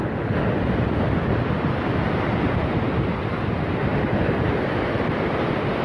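Ocean surf washing and foaming over dark rocks below a pier, a steady rushing sound, with wind buffeting the microphone.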